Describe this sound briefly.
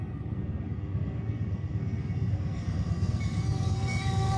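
Diesel locomotives hauling a loaded coal train approaching: a steady low engine rumble that grows louder.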